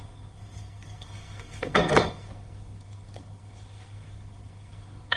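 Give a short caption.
Metal clinks and knocks as a Shimano crankset's spindle goes through a new BB86 bottom bracket and the non-drive crank arm is fitted onto it: scattered sharp clicks.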